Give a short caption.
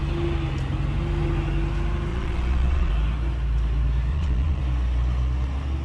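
Heavy diesel engine of earthmoving machinery running under load.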